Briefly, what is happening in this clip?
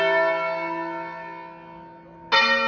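Church tower bells ringing: a bell's ring fading.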